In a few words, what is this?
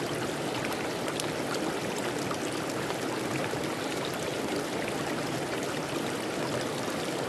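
stream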